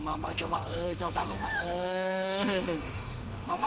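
Baby macaque crying: a run of short wavering cries, then one long held cry that drops in pitch near the three-second mark.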